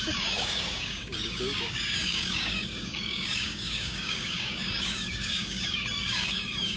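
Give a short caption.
A large flock of seabirds circling over shallow water and calling all at once, a dense, unbroken chatter of high squealing cries. There is a single sharp knock late on.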